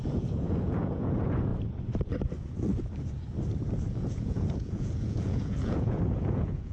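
Wind buffeting the microphone, a dense, steady low rumble, mixed with the scrape of a snowboard sliding over snow. A voice comes in right at the end.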